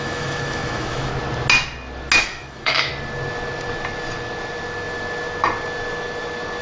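Hammer striking a chisel into a red-hot flat iron bar: three ringing metal blows about half a second apart, then a single lighter blow a few seconds later.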